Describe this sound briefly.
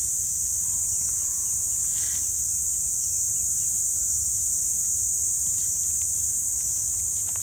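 Steady high-pitched insect chorus, with a low steady rumble beneath and a few sharp clicks.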